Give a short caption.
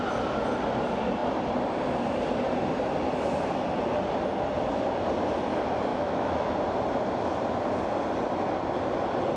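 Toronto subway train pulling out of the station: a steady loud rumble of wheels and traction motors.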